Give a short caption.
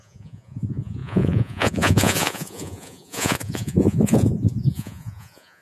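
Handling noise from steel wire being threaded through and tied onto a plastic string-trimmer head: irregular low rumbles and rustling close to the microphone.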